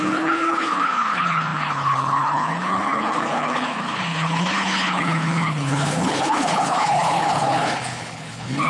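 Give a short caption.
A Chevy pickup's 5.3-litre V8 revving up and down over and over as the truck spins donuts, with its tyres spinning and skidding in the dust.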